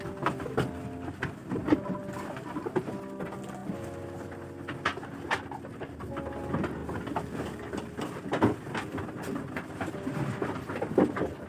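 Low, steady cooing calls repeating through the whole stretch, over scattered knocks, clatters and rustles from goats crowding and feeding at a bamboo feed rail.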